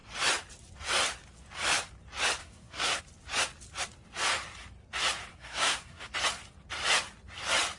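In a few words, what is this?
winnowing basket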